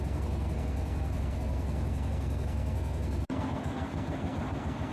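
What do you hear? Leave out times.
Motor of a wooden klotok boat running steadily while the boat is underway, heavy and deep.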